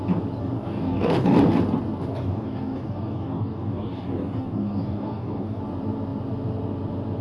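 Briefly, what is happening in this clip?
Hyundai 110 excavator's diesel engine running steadily under load as the bucket pushes into a large tree.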